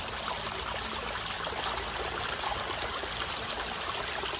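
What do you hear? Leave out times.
Shallow stream trickling steadily over stones, a continuous rush of running water.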